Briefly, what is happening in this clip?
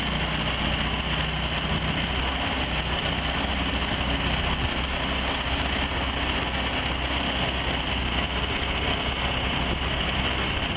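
Bawad 113 outboard mud motor running steadily at a constant speed, with a few faint ticks.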